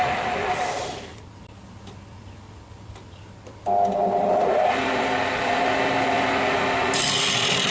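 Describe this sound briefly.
Homemade wood lathe running while a hand gouge scrapes out the inside of the spinning wooden piece: a loud rasping scrape with frequent small tool catches over the motor's steady hum.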